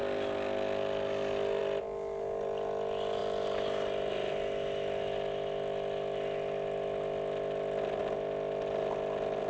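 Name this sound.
coffee machine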